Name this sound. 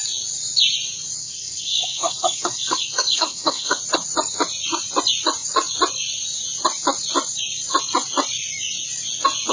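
junglefowl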